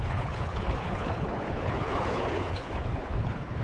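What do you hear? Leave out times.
Wind buffeting the microphone over choppy open sea.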